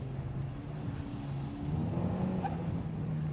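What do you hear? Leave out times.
Turbocharged 1.8-litre Mazda BP four-cylinder engine of an Exocet tube-chassis track car running under load at speed, heard from the open cockpit.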